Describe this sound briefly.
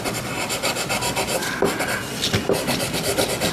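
Coloured pencil shading on drawing paper in quick back-and-forth strokes, a steady scratchy rubbing, with a few short light clicks scattered through it.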